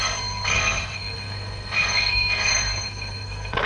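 Telephone bell ringing in the double-ring pattern: two short rings, a pause, then two more. A sharp knock comes near the end.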